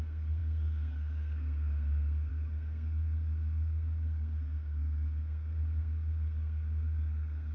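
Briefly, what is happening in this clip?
Alfa Romeo GTV6's Busso V6 exhaust idling with a steady low rumble.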